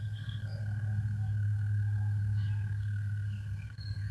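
A steady low hum with a thin steady higher tone above it and scattered faint short chirps, as in night-time ambience picked up by a phone microphone.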